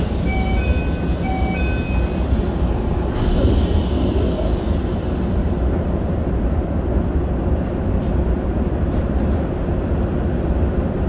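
Keikyu 1000 series train car's door chime sounding and its sliding doors closing with a falling whine, shutting about three and a half seconds in, over the steady low rumble of the stopped car. Later a thin, steady high whine sets in, and a sharp knock comes near the end.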